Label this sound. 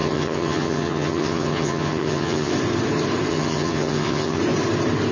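frying onions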